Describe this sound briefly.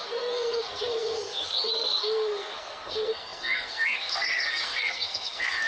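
Small birds chirping and twittering.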